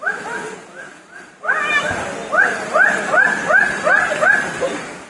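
An animal calling in quick repeated series of short pitched calls, about three a second; a second, louder run starts a little past a second in and fades out near the end.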